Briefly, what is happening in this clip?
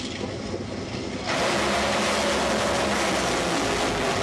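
Top Fuel dragsters' supercharged nitromethane V8 engines running at the starting line, with heavy wind on the microphone.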